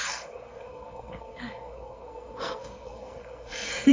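Breaths or puffs of air close to a phone microphone: a sharp, hissy one at the start, a few faint ones after, then another hiss and two short, loud vocal sounds near the end.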